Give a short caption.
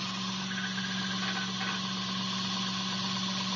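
Wood stick sanding machine running: a steady electric motor hum under the even hiss of the abrasive belt sanding a round wooden dowel as the rubber feed wheel drives it through.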